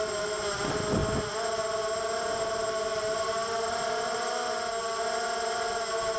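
RCTimer Argonaut hexacopter's electric motors and propellers whining steadily, heard from the camera on board. A brief low rumble of wind on the microphone comes about half a second in.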